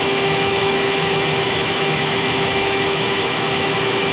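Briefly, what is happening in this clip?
Electric vacuum cleaner running without a break: a steady rush of air with a constant hum underneath.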